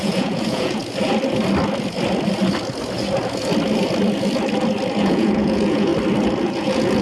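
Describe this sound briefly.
Steady rumble and rattle of a track bicycle riding on a velodrome track, picked up by a camera mounted on its handlebars, with many small knocks through it.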